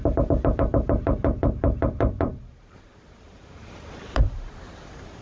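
A rapid run of about twenty hollow knocks on a hard surface, roughly seven a second and slowing slightly, lasting nearly three seconds. About four seconds in comes one more sharp knock.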